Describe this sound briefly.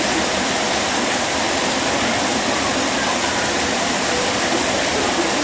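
Steady rushing noise of running water that never breaks, with no distinct events.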